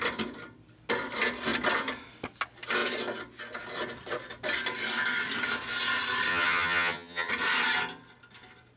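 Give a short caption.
Ratchet wrench clicking in irregular runs against the rusted exhaust clamp nut under the car, with metal scraping and knocking.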